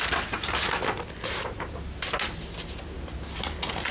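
Paper rustling as an instruction leaflet is handled and its pages turned, with one sharp click about two and a half seconds in and a few soft ticks near the end.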